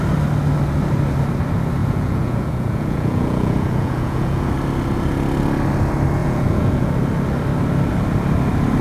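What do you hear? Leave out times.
KTM 690 SMC-R single-cylinder supermoto engine under way on a winding road, revs rising and falling as the rider accelerates and shifts.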